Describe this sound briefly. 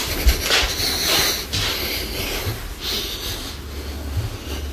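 Handling noise from a handheld phone being carried through a quiet room: soft bumps and rubbing on the microphone.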